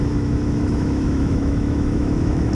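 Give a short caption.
Dual-sport motorcycle engine running at riding speed, heard from on the bike, under a constant rush of wind and tyre noise on gravel. The engine note shifts up and down a few times as the throttle is eased and opened.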